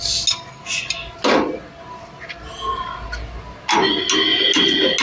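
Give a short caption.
Metal tool clinking and knocking against the hydraulic lift linkage of a Mahindra 575 tractor.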